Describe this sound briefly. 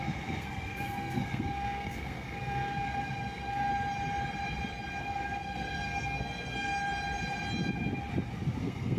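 Container freight train rolling past close by, the wagons' wheels rumbling on the rails.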